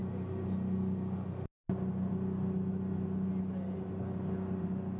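Speedboat engine running steadily at speed, a low even drone with the rush of wind and water over it. The sound drops out completely for a split second a little under two seconds in, then carries on unchanged.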